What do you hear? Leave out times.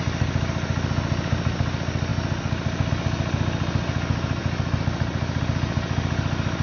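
A small single-cylinder engine runs steadily under load, belt-driving a dynamo generator.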